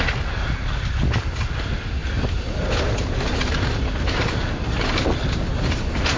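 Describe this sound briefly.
Downhill mountain bike on a dirt trail: a steady rumble of wind on the microphone with tyres running over the dirt and the bike rattling and clattering over the bumps in many quick knocks.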